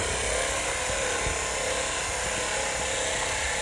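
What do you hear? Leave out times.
Homemade battery-electric auger, a salvaged electric forklift steering motor with a cycloidal reducer, running steadily under load as it screws a ground anchor into the soil.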